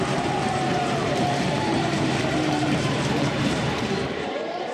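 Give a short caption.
Rink crowd and young players cheering and shouting, with many voices at once including high children's shouts, celebrating the winning goal at the final whistle.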